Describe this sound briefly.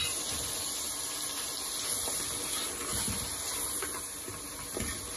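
Tomatoes and ground spices sizzling in hot oil in a steel pot while a wooden spoon stirs them, with a few short knocks of the spoon against the pot.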